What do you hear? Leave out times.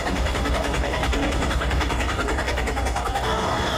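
Steam-powered sawmill running: a steady mechanical drone from the steam plant.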